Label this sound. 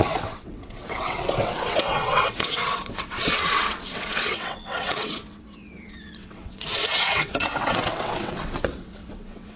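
dog claws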